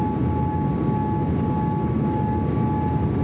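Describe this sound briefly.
Steady cabin noise of a Boeing 787-8 Dreamliner on final approach, flaps extended: the deep, even rush of airflow and engines, with a steady high whine running through it.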